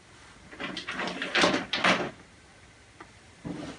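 Fabric bags being handled and shifted on a wooden desk: a rustle that builds over about a second and ends in a sharp click about two seconds in.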